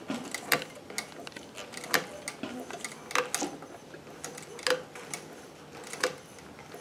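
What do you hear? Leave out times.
Industrial lockstitch sewing machine cycled slowly, one stitch at a time.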